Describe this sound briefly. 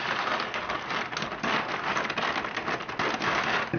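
Plastic mailer bag crinkling and crackling as it is handled and cut open with scissors.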